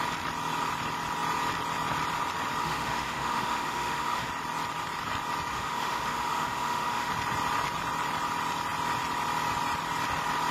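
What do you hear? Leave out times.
Honda BF250D V6 four-stroke outboard running steadily at cruising speed, a constant engine whine over the rush of water and wind from the boat's wake.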